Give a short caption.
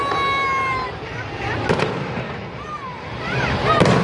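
Aerial fireworks bursting.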